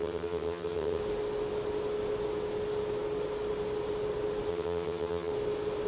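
A steady hum at one unchanging pitch over a hiss of background noise.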